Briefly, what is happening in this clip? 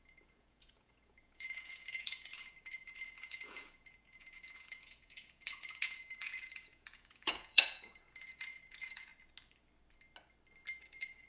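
Cutlery clinking and scraping against a dish at irregular moments during a noodle meal.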